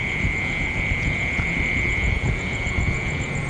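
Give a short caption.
Steady high drone of night insects, with a faint rapid pulsing chirp higher up, over a constant low rumble.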